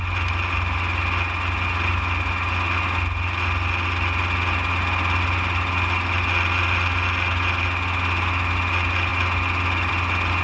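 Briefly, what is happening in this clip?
Small helicopter running on the ground at idle, its engine and rotor making a loud, steady drone with a deep hum underneath.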